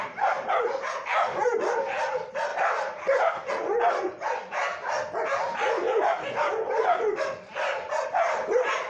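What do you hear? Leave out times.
Dogs barking and yipping without a break: a dense run of overlapping short, sharp calls.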